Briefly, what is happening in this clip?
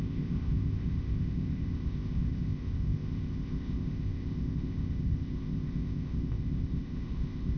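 Cabin noise of a Boeing 737-800 landing: a steady jet engine and airflow rumble.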